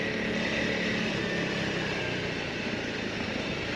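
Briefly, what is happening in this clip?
Honda CRF 300 Rally's single-cylinder four-stroke engine running steadily under way.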